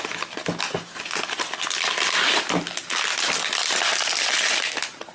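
Crinkling packaging being handled and torn open as the next blind pack is opened, a dense run of crackles that thickens in the second half.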